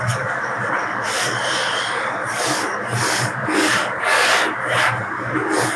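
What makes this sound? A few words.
chalk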